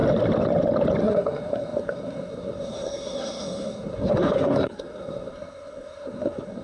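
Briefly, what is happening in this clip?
Underwater recording through a camera housing: a diver's scuba regulator exhaling, heard as four loud bursts of bubbling spread through the stretch, over a steady low hum and scattered faint clicks.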